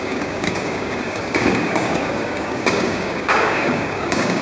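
About five sharp thuds of falls and slaps on a judo-style mat, spaced irregularly over a few seconds, above steady background noise.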